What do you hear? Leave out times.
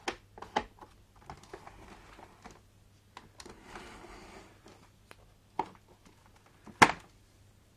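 Plastic parts of a Hoover Turbopower 2 cylinder vacuum cleaner being handled with the motor off: irregular clicks, knocks and rattles as accessory tools are unclipped from their storage and fitted, with a few short rustling bouts.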